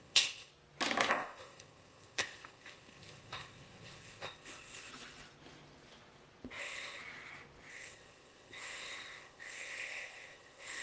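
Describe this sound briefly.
A few sharp clicks and a short clatter as markers are handled and swapped.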